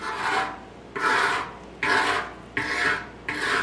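Flat-edged paint scraper scraping stripper-softened, lifted paint off the metal of a 1972 Honda CB350 gas tank, in about five short rasping strokes.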